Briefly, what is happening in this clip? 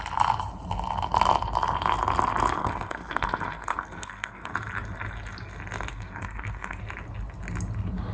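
Water being poured into a mug to brew tea.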